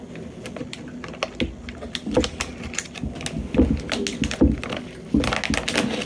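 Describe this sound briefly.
Plastic snack-cake wrapper being opened and handled.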